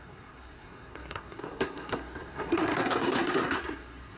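Hard plastic clattering: power-tool battery chargers being handled and set down on a tile floor. A few separate knocks, then a burst of rattling about three seconds in that lasts about a second.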